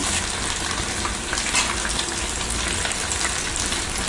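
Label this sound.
frying chicken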